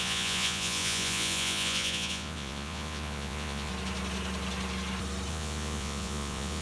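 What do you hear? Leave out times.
Foley Belsaw M-14 circle sawmill running under engine power: a steady engine drone with a constant low hum.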